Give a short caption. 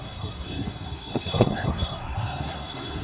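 Street traffic noise from a slow-moving line of cars.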